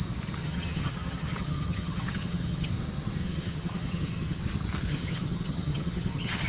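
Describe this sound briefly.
A steady, high-pitched insect drone from the trees.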